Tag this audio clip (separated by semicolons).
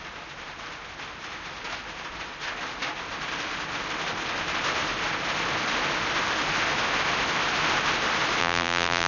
field-recording; nature